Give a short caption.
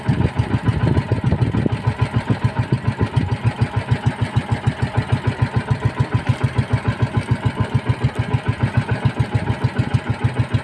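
Small outrigger fishing boat's engine running steadily with a fast, even putter.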